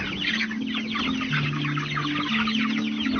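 A flock of young broiler chicks peeping, many short high falling peeps overlapping without a break, over low held tones that change pitch every second or so.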